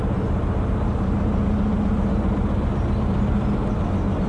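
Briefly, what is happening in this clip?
A narrowboat's diesel engine running steadily at low revs, with a few bird chirps.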